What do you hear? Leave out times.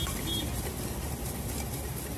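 Metal spoon clinking and scraping in a steel tin as jhal muri (puffed rice with spices) is stirred, with scattered short clinks and a few brief ringing notes. A steady rumble of road traffic lies underneath.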